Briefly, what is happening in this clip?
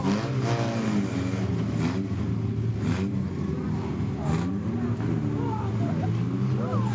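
Several banger-racing cars' engines running and revving, the pitch rising and falling as drivers blip the throttle.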